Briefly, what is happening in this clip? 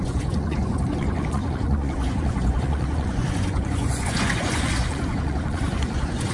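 Seawater lapping and washing at the fishing spot, over a steady low rumble.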